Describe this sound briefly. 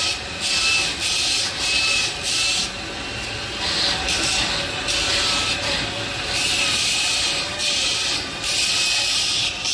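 Steel pliers being ground on a spinning abrasive wheel.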